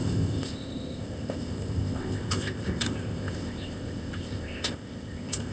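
Four light clinks of a spoon against a glass mixing bowl, spread over several seconds, over a low steady hum.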